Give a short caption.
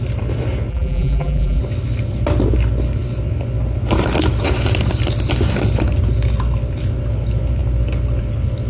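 Close-up eating sounds: chewing a breakfast sandwich beside a crumpled paper wrapper.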